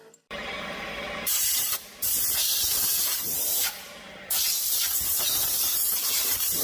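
Compressed-air blow gun blasting aluminium chips off a milling machine's vise and workpiece, in three loud hissing bursts: a short one, a longer one, then a long one.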